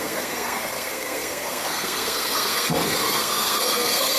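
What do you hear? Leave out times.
Shop-floor noise of a railway coach assembly shop: a steady clatter and hum of work.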